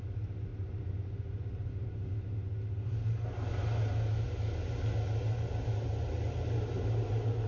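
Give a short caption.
Heavy-equipment diesel engine running steadily with a low rumble, with a few light clicks of metal fittings being handled.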